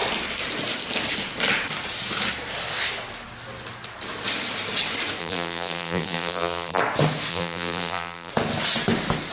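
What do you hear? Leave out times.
Cardboard shipping carton being unpacked by hand: plastic packing strap pulled off, taped cardboard and flaps rustling, scraping and clicking.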